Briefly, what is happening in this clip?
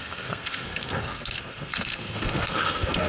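Surf washing against the rocks and wind on the microphone, with a scatter of sharp knocks and scrapes of gear and footing on rock.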